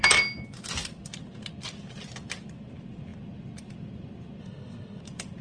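A utensil clinks sharply against a dish with a short ring about a quarter second in, followed by a scatter of lighter clicks and taps as the sauce is handled, over the steady hum of an air fryer running.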